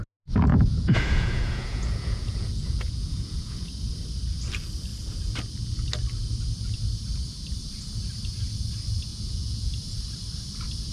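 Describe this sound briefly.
A steady, high-pitched insect chorus over a low rumble of wind and water.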